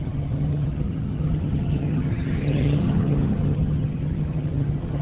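Street traffic rumbling steadily, with a motor vehicle's engine passing close by and loudest about three seconds in.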